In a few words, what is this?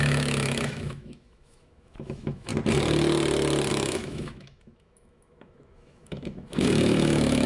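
power driver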